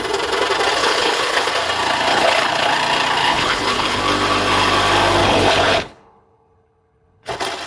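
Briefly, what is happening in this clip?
Milwaukee M12 Fuel Hackzall reciprocating saw cutting into a riding mower's plastic hood.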